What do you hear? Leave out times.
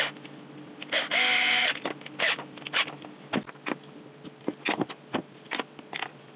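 Hands handling the plastic and metal parts of a dismantled cordless drill: scattered clicks and taps.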